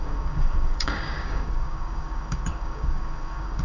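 A few faint clicks of computer input, the clearest about a second in and a couple more later, over a low steady hum.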